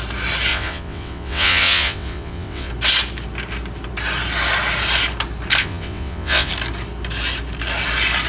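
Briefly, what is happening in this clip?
Freshly sharpened Emerson A100 folding knife (154CM steel) slicing through a printed paper flyer: a series of hissing cutting strokes of varying length, some long and smooth, others short. It is a paper-cutting test of the new edge.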